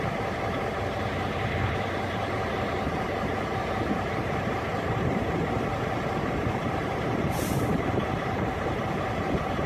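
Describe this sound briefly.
Carrier Transicold trailer refrigeration unit running steadily through its pretrip self-test, in the warm-up stage.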